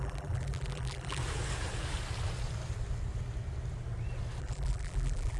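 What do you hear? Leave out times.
Wind buffeting the microphone over sea waves washing against the boulders of a rock breakwater.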